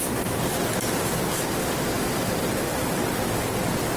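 Bone folder drawn along the groove of a scoring board, pressing a score line into cardstock: faint scraping with a light click about a second in, over a steady hiss.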